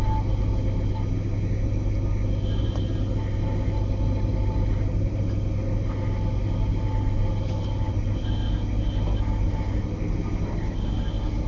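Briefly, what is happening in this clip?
Hermetic compressor of a commercial refrigerated cabinet running with a steady low hum, with scattered light clicks and knocks over it.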